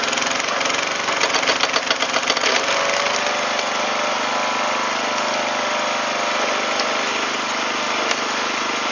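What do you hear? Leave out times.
Wood splitter's small 5 hp gasoline engine running steadily, driving a newly fitted 11 gpm two-stage hydraulic pump. As the ram forces the wedge down into a tough oak round.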